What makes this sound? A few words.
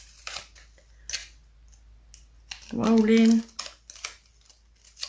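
nail wipe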